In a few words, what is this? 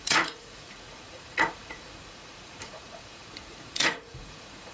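hand tools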